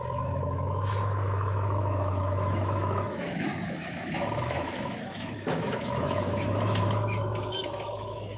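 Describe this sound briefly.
Diesel engines of a JCB 3DX backhoe loader and farm tractors running, with a steady engine hum that comes and goes.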